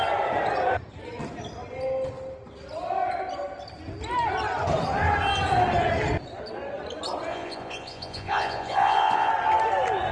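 Volleyball rally in a reverberant gym: players' raised voices calling out, mixed with the thumps of the ball being struck and bouncing.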